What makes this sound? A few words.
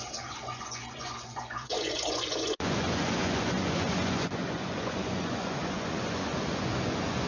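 ocean surf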